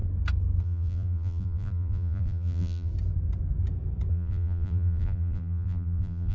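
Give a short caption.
Car interior road noise while driving: a steady low rumble of engine and tyres, with a few short clicks and knocks from the cabin.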